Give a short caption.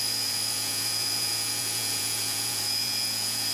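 Fadal VMC 15XT vertical machining center running a program: a steady high-pitched spindle whine over motor hum while the table traverses.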